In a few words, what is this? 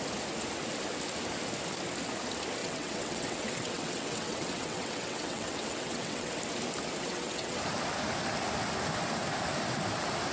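stream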